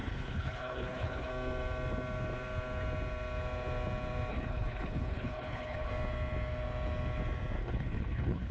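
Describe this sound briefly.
Gilera Runner 50 scooter's 50 cc two-stroke single accelerating from a standstill.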